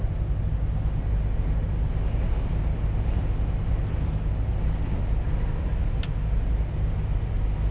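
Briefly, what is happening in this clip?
Volvo FH 460 truck's 13-litre six-cylinder diesel engine running steadily at cruising speed, heard from inside the cab as a constant low drone with road noise.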